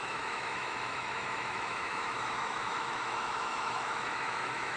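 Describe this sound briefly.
Heat gun running steadily, a constant rush of blown air, heating the screen edge to soften the adhesive that holds the glass.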